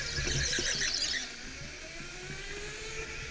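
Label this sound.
go-kart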